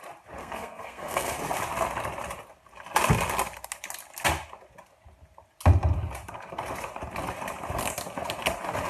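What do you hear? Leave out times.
Reusable plastic shopping bag rustling and crinkling as it is handled and rummaged through for groceries.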